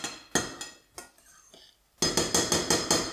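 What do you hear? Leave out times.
A metal utensil striking and clattering against a metal cooking pot, in sharp ringing clinks. A few come singly.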